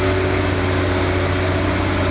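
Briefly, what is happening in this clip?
Diesel engine of a large telescopic crawler crane running steadily, with a strong low hum.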